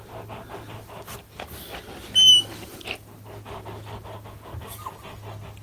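Caucasian Shepherd dog panting quickly and steadily with a tennis ball in its mouth. The squeaker in the ball gives one short, high squeak about two seconds in.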